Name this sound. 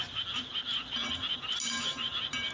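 animal chorus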